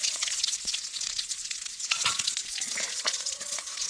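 Fish frying in hot oil, sizzling steadily with a dense crackle of small pops.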